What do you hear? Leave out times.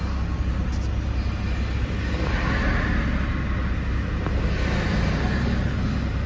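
Car engine idling, heard from inside the cabin as a steady low rumble while the car sits nearly stationary.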